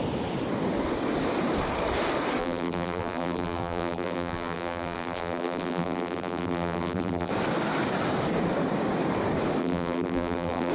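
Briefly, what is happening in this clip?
Whitewater rapids rushing and splashing around a kayak, with waves breaking over the bow and onto the camera: a loud, steady rush of water throughout.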